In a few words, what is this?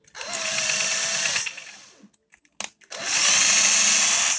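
power drill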